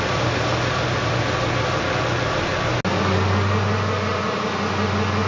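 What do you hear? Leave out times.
Twin-turbo LS V8 in a Toyota 80 Series Landcruiser running steadily.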